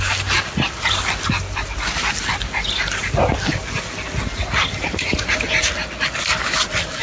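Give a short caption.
Dogs at play, with panting and a scatter of short, sharp clicks.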